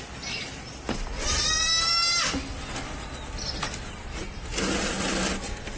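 A farm animal gives one long call lasting about a second, and there is a short rustle of handling near the end.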